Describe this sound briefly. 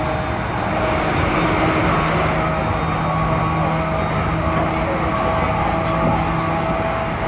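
Running noise inside a moving electric train: a steady rumble of wheels on the track with a few steady humming tones.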